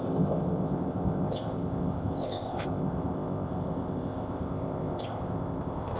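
Outdoor background noise, steady and low, with a few short, high bird chirps scattered through it.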